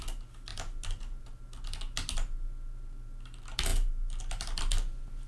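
Typing on a computer keyboard: irregular key clicks, with a pause of about a second near the middle, then a quick run of keystrokes.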